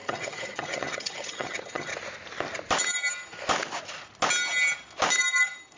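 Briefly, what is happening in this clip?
Gunshots during a timed competition stage run.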